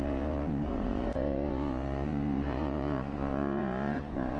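Yamaha YZ450F single-cylinder four-stroke engine revving hard under load as the bike is held in a wheelie. The pitch climbs in several runs, dropping back between them as the throttle is rolled off or the gear changes.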